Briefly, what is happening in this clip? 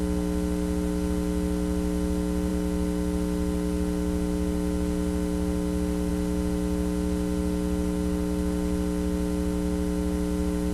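Steady electrical hum with a faint hiss, unchanging throughout.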